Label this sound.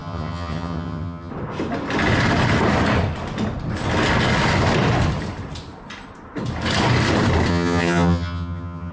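roll-up door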